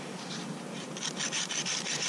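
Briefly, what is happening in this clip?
Silky F-180 folding pull saw cutting a notch into a wooden stick.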